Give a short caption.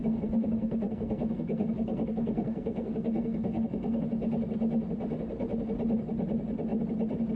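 Narrow-gauge steam locomotive Dolgoch and its train: a loud, steady running sound with a constant low hum and no distinct exhaust beats.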